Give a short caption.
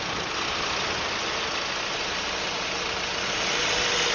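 Heavy diesel lorry engine running as a Volvo tractor unit hauling a railway carriage on a low-loader moves slowly past and manoeuvres, with road traffic noise.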